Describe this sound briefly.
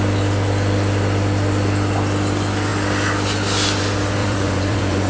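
Steady low hum of an aquarium pump running.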